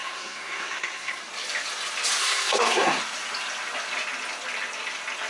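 Aar fish frying in hot mustard oil under a glass lid: a steady sizzle with fine crackling spatter, briefly louder a little over two seconds in, cutting off suddenly just before the end.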